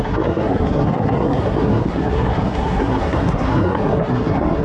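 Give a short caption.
A car rolling slowly along a gravel and dirt lane, heard from inside the car: steady tyre and road rumble with small crunches and knocks from the gravel, and wind buffeting the microphone.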